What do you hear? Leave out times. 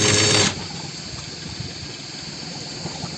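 A small electric motor on the boat running in abrupt on-off runs.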